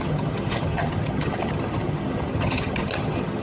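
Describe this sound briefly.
Foil wrapper of a Yu-Gi-Oh! booster pack crinkling and tearing in the hands in short, irregular crackles as the pack comes apart in pieces.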